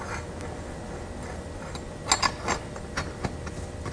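A few faint, sharp clicks and taps of metal lighting hardware: a shoe-mount bracket with a flash and receiver being fitted onto a softbox connector. The clicks come in a small cluster a little past halfway.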